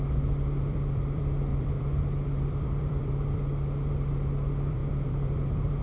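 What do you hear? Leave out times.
Ride inside a moving bus: a steady low engine drone with a constant hum, over road noise.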